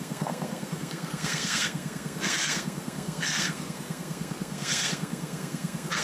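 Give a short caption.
A person blowing short, hard puffs of breath across wet acrylic paint to push it over a coaster in a Dutch pour.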